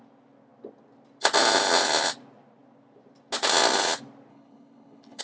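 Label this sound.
welder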